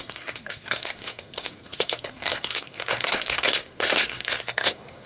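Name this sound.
plastic packaging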